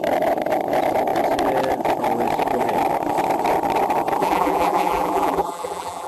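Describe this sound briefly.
The espresso side of a Krups 985 Il Caffè Duomo coffee maker, a steam-pressure boiler, is forcing hot water and steam out into the glass cup with a loud, steady rushing noise.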